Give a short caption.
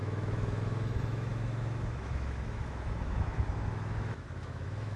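Honda NT1100's 1084 cc parallel-twin engine running under way. Its note steps down and up several times as the revs change.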